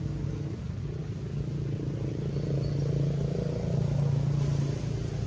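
Motor vehicle engine running with a steady low hum, growing louder around the middle and easing off near the end.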